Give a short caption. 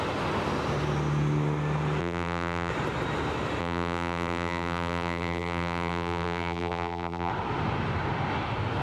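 Twin-engine Gulfstream business jet on its takeoff roll, its engines at high power in a steady jet rush.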